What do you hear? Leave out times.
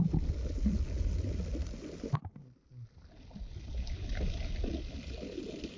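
Water trickling and gurgling steadily into a pond.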